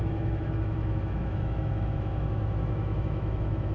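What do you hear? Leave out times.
Truck driving at motorway speed: a steady low engine hum with road noise, unchanging throughout.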